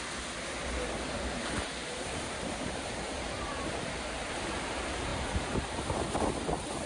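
Steady roar of Niagara Falls' Horseshoe Falls pouring down close by, mixed with wind buffeting the microphone in one dense rush with a deep rumble underneath. A couple of brief thumps come about five and a half seconds in.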